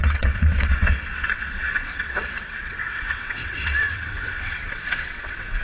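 Hockey skate blades scraping and carving the ice in strides, with a quick run of sharp stick clacks in the first second and a half. Wind rumbles on the microphone throughout.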